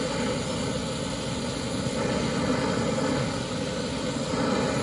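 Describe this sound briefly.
Oxy-fuel brazing torch flame hissing steadily while copper refrigerant tubing at a freezer compressor is brazed.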